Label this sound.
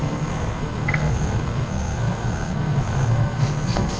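level crossing bell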